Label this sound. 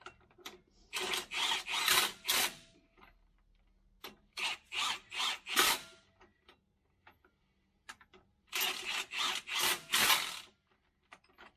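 cordless tool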